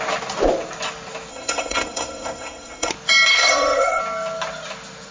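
Steel spatula scraping and clinking against a steel kadai as grated coconut is stirred, with scattered sharp clicks. About three seconds in comes a clear bell-like metallic ring that fades over about a second and a half.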